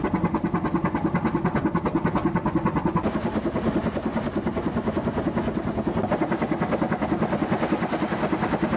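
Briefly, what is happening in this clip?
Three-cylinder Callesen 427 CO marine engine running steadily with an even, rapid beat.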